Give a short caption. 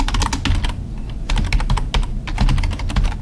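Typing on a computer keyboard: quick runs of keystrokes with a few brief pauses between them.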